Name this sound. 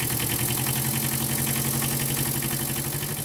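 engine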